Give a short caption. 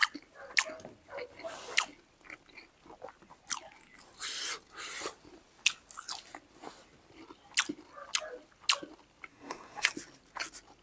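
A man chewing mouthfuls of rice and buffalo meat eaten by hand.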